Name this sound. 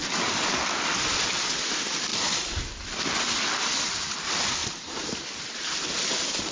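grass rustling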